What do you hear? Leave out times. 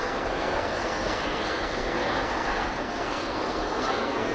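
Volvo RM12 turbofan of a Saab JAS-39 Gripen fighter running steadily as the jet rolls along the runway, an even jet rush with no breaks.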